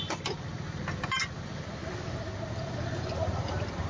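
Steel cups and tin lids clinking sharply a few times in the first second and a half, over a steady low rumble of road traffic.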